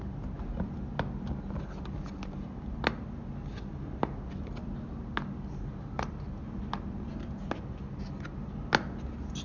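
Small plastic-and-glass round blind-spot mirror and its cardboard box being handled: a dozen or so light, sharp clicks and taps at irregular intervals as fingers press and turn the mirror.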